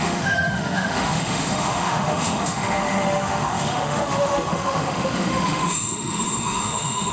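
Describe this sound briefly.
MBTA Green Line light-rail train pulling into an underground station, its steel wheels squealing on the rails over a loud rumble.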